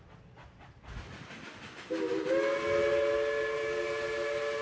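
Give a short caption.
Steam locomotive's chime whistle blown in two long blasts.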